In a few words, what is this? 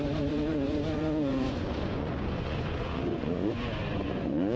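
dirt bike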